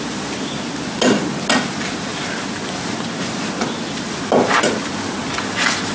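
A child's baseball bat tapping on the pavement: two sharp knocks about half a second in, two more a little past halfway, and a couple of fainter ticks.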